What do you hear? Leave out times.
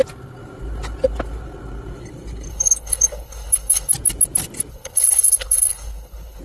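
Rapid crackling and clicking from handling the paper and ink tools.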